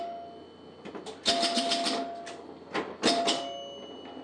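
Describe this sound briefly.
1976 Bally Hang Glider electromechanical pinball machine in play: several bursts of rapid clicking from the score reels and relays, with chimes ringing as points score.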